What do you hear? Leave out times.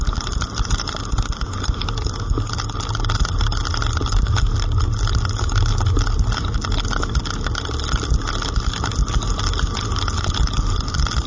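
Heavy rain and a car driving through it: a steady rain hiss over the rumble of the car's engine and its tyres on the wet road.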